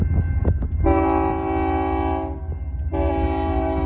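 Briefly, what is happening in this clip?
BNSF GE ES44AC locomotive's air horn sounding the grade-crossing signal: two long blasts, a short one.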